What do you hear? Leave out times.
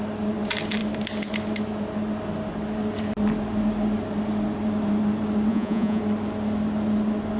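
Electric pomegranate juice press running with a steady motor hum, and juice pouring.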